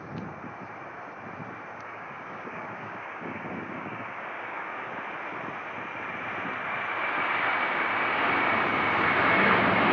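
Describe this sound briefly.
Jet airliner engines at climb-out thrust: an Airbus A320-family twinjet climbing away, with a high whine slowly falling in pitch over the engine noise.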